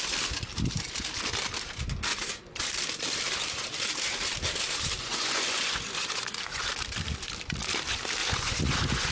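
Aluminium foil crinkling and crumpling as it is folded by hand into a pouch around soaked wood chips, with louder dull thuds near the end as the packet is pressed flat against a wooden board.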